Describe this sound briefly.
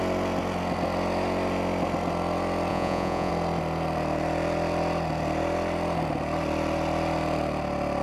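Honda 450 dirt bike's single-cylinder four-stroke engine being ridden, its pitch rising and falling with the throttle.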